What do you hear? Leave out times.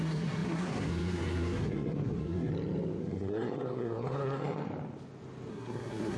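Mercedes-Benz C63 AMG's 6.2-litre V8 with its catalytic converters removed, accelerating and revving through the gears, its pitch rising and falling again and again, loud throughout.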